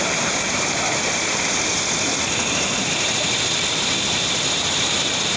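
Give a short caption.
Steady river ambience: a soft rush of flowing water under a continuous high-pitched drone of summer insects, with a few faint clicks.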